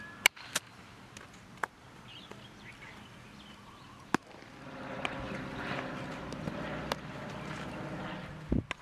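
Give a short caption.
Scattered sharp pops of a baseball off a bat and into leather gloves in infield practice, over outdoor wind noise.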